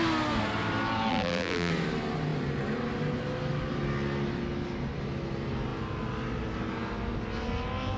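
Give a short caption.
KTM RC8's V-twin engine heard on board at speed, its revs climbing and dropping again and again through gear changes, over a steady rushing noise.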